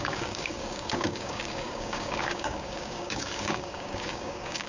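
Metal ladle stirring cabbage in a stainless steel pot of soup, clinking against the pot several times at irregular intervals over a steady hiss.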